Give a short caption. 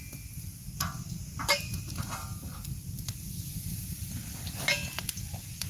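Kitchen utensils knocking and scraping against a cooking pot over a steady low rush.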